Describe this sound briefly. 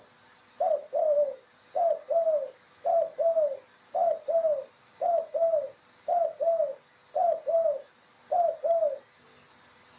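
Spotted dove cooing repeatedly in short phrases of two or three coos.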